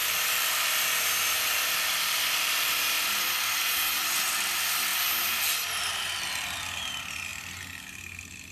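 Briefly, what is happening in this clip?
Angle grinder notching a sheet of cement board (Hardie board): the motor runs with a steady high whine and a grinding hiss.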